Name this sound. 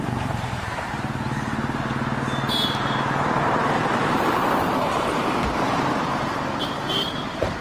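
vehicle engine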